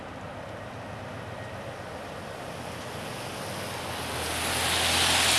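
Freight train cars rolling past on the track with a steady rumble. A loud rushing noise swells up over the last two seconds.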